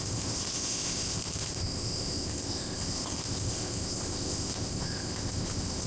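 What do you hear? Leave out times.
Steady outdoor chorus of insects trilling, with a few sharp clicks now and then.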